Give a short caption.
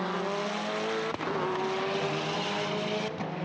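Lancia Delta HF Integrale EVO Proto's 500 hp 2.0-litre turbocharged four-cylinder engine at racing speed, revs climbing and dropping again and again with fast sequential-gearbox shifts.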